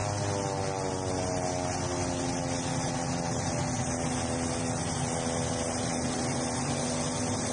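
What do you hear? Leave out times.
Beechcraft King Air F90's twin Pratt & Whitney PT6A turboprops and propellers running on the ground shortly after a cold-weather start: a steady turbine whine over propeller drone.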